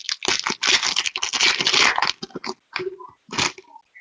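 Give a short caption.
A foil hockey card pack being torn open and crinkled by hand.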